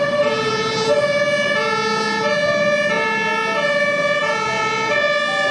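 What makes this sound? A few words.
siren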